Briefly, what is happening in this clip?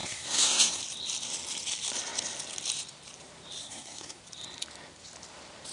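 Hands and a small hatchet working loose, dry soil while planting onion sets in a furrow: irregular scraping and rustling of earth, with hands patting and pressing it down.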